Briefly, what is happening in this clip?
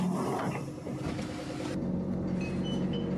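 Inside a moving city bus: steady running noise of the bus.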